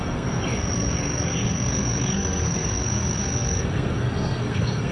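An insect's high, steady trill, one unbroken note that starts about half a second in and stops just before four seconds, over a steady low outdoor rumble with a few faint short chirps.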